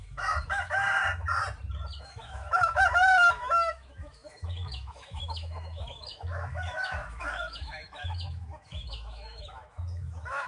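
Rooster crowing several times, with clucking between the crows; the loudest crow comes about three seconds in.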